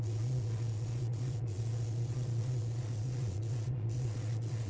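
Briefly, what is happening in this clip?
Airbrush hissing as it sprays liquid chrome paint, in several bursts broken by short pauses.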